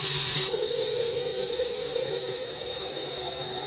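Water jet running through a homemade aspirator vacuum pump made from plumbing parts, at about two litres a minute: a steady hiss. Less than a second in the sound steps up and a hum comes in, then holds steady.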